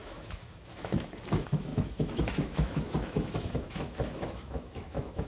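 Black Labrador digging at couch cushions and a blanket to bury a bone: a run of soft, irregular scratches and rustles, starting about a second in.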